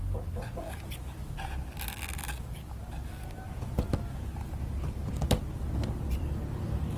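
Scissors snipping through the edge of a rolled banana-leaf cone: a few sharp snips and clicks, with a longer crackly cut a little over one and a half seconds in.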